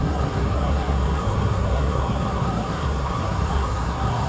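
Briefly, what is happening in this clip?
Cabin sound of a Cessna 208 Caravan rolling along the runway. Its single Pratt & Whitney PT6A turboprop engine and propeller give a steady drone with a constant whine, over a low rumble and hiss.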